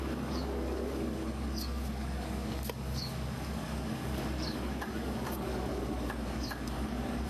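Steady low rumble of a running motor, with short high falling chirps every second or so and one sharp click about two and a half seconds in.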